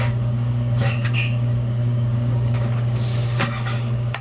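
Steady low electrical hum of a turtle tank's water pump, with a couple of light clicks and a brief hiss about three seconds in.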